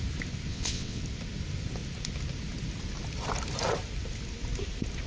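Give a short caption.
Hands tearing meat off a whole roasted chicken on a palm leaf: quiet wet squishing, with a few sharp crackles of the leaf being handled.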